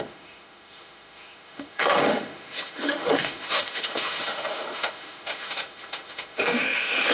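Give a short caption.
Steel tool clanking and scraping against the steel bracket of a mower deck's anti-scalp roller as it is levered to bend the bracket back into place. Two bursts of rattling metal contact.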